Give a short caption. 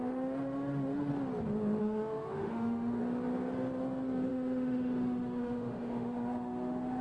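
Engine note of a Novitec-tuned Ferrari 360 Challenge Stradale V8, heard from inside the cabin.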